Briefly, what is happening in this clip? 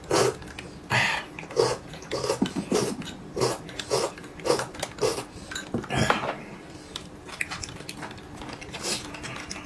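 Irregular light clinks and knocks of dishes and eating utensils, with chewing, as people eat a meal at the table.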